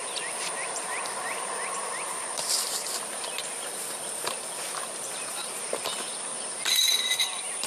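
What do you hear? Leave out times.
Soccer balls being kicked on a grass pitch.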